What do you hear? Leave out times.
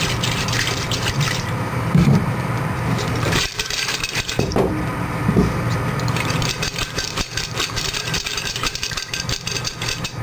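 Broken ceramic CPU pieces clinking and scraping against glassware, with water pouring and splashing as they are handled and rinsed, in several irregular bouts of small clicks.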